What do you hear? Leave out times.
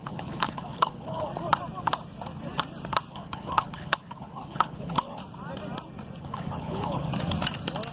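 Frescobol paddles hitting a small ball back and forth in quick, regular knocks.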